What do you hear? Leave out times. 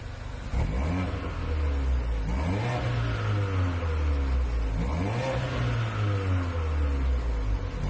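Mercedes-AMG CLA45's turbocharged 2.0-litre four-cylinder revved repeatedly while standing still, heard from behind at the Armytrix Valvetronic aftermarket exhaust tips. The pitch climbs and falls back several times, and a last, longer rev is held briefly before it drops back toward idle.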